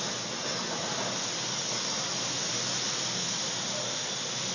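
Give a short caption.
A steady hiss as hot glass is blown into a wooden mold lined with cardboard, which scorches and burns, giving off flames and smoke.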